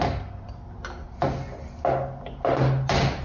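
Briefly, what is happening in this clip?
Irregular metallic clicks and clunks from a Harley-Davidson four-speed transmission being shifted by hand through its gears, the shift mechanism snapping each gear into place. Some strikes ring briefly, over a faint low hum.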